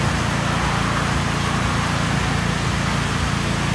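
Steady outdoor background noise: a low rumble under an even hiss, with no distinct sound standing out.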